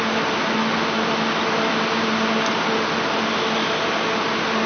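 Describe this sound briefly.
Steady hum and fan noise from a Kintetsu 30000 series Vista EX express train standing at the platform with its onboard equipment running.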